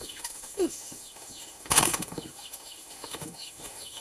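Birds chirping in short falling notes throughout, with one short noisy rush, like a splash or rustle, about two seconds in.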